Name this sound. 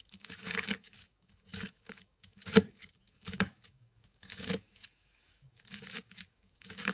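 slime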